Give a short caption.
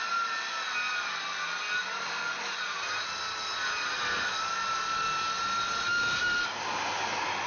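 Bosch track saw cutting a sheet of 18 mm MDF along its guide rail: a steady sawing noise with a motor whine that wavers under load.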